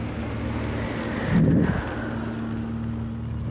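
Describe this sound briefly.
Rushing air of a ram-air parachute canopy diving past on a swoop landing.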